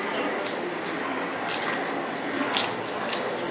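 A man chewing a mouthful of rice and fish curry with his mouth open: wet squishing and smacking with several sharp clicks, the loudest about three seconds in.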